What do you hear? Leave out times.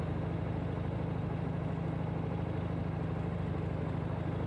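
1992 Harley-Davidson Heritage Softail Classic's Evolution V-twin engine running steadily on the move, its note shifting slightly a couple of times.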